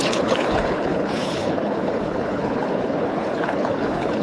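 Steady rush of river current flowing over rocks, with a few faint clicks in the first half second.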